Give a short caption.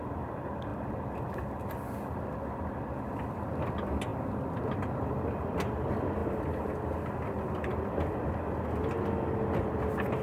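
Steady road and engine noise inside a moving car's cabin.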